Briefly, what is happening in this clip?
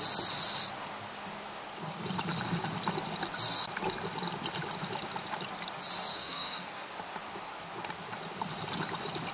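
Scuba diver breathing through a regulator underwater: a softer rush of inhaling.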